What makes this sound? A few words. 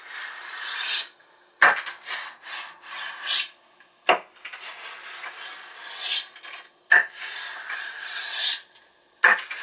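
file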